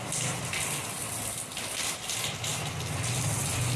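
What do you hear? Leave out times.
Steady tropical rain falling on palm fronds and wet paving, full of individual drips and splashes.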